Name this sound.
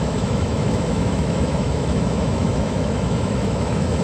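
rushing water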